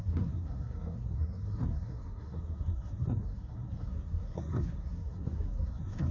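Car windshield wipers sweeping the glass, a short stroke about every second and a half, five times, over a steady low rumble inside the car.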